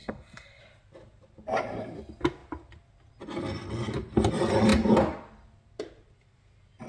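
A plastic juice jug being handled and pulled away from a juicer: scraping and rubbing of plastic against the machine, loudest in the middle, followed by two light knocks near the end.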